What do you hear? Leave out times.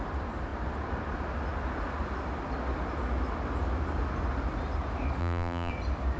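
Small birds chirping and twittering over a low rumble, with a distant diesel train approaching.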